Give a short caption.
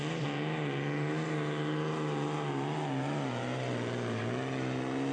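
John Deere 4240 pulling tractor's turbocharged six-cylinder diesel running flat out under load as it drags the pulling sled, a loud steady engine note that wavers slightly.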